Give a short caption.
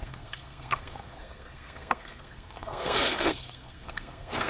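A person eating grilled fish close up: small wet clicks and crackles of chewing and of fingers picking the flesh off the skewer.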